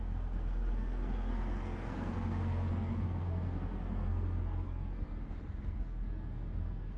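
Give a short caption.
A motor vehicle passing close by.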